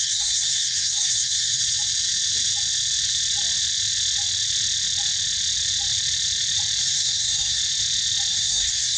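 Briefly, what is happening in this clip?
Loud, steady high-pitched shrilling of an insect chorus.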